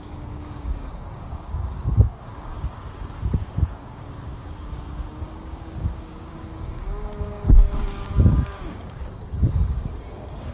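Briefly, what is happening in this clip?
The GoolRC GC001 RC speed boat's electric motor whining faintly across the water.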